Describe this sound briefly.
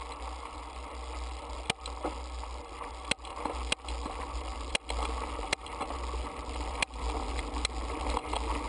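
Mountain bike rolling over rocky gravel singletrack, heard from a handlebar-mounted camera: a steady low wind rumble on the microphone over tyre noise, with frequent sharp clicks and rattles as the bike jolts over stones.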